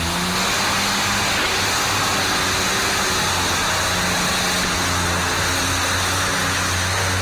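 Multi-engine modified pulling tractor running flat out at high revs, its engines' note holding high and wavering slightly as it drags the weight sled down the track.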